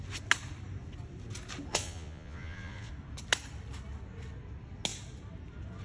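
Shuttlecock being kicked back and forth in a Khmer sey rally: sharp single taps of a foot on the shuttlecock, about one every second and a half.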